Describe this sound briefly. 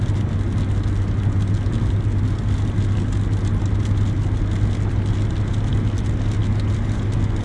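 Steady road and engine noise heard from inside a moving car's cabin, a constant low drone with a haze of tyre noise, unchanging throughout.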